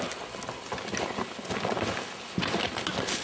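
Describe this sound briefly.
Irregular footsteps crunching over dry ground and brush.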